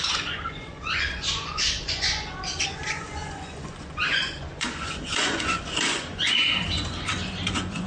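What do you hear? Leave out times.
Budgerigars chirping and squawking in short calls.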